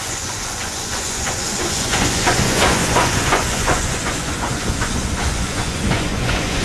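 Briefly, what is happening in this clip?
A steam train passing close by on the next track.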